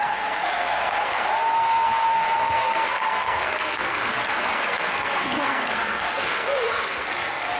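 Audience applauding steadily, with voices calling out over the clapping.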